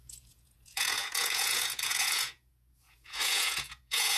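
Small plastic model-kit pieces (moulded shrimp, egg and meat lumps) dropped into a plastic cup onto the plastic noodle block, clattering: one long rattle, then two shorter ones near the end.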